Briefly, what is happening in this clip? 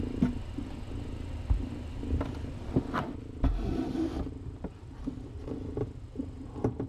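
Calico mother cat purring steadily close to the microphone while her kittens nurse, a continuous low rumble broken by a few light clicks.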